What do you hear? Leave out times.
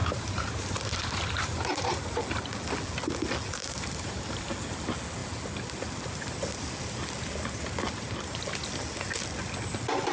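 Chicken gizzard skewers grilling over charcoal in a shichirin.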